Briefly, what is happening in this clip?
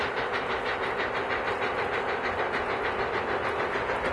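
Ex-Canadian National 0-6-0 steam locomotive venting steam close by.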